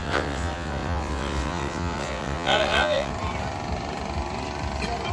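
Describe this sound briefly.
Outdoor ambience dominated by a fluctuating low rumble of wind on the microphone, with people's voices in the background.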